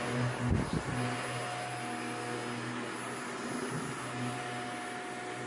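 Shark upright vacuum cleaner running steadily, a hum with a thin high whine over the rush of suction, as it picks up scattered pet bedding from a rug. A sharp knock a little under half a second in, with a smaller one just after, is the loudest moment.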